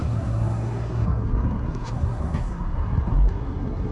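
Steady low rumble of road traffic on the bridge overhead, with a brief hiss of a passing vehicle about two seconds in. A sharp click at the start and a low thump about three and a half seconds in.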